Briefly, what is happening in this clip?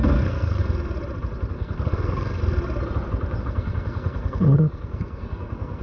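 Motorcycle engine idling with a steady low pulse while stopped at a traffic light.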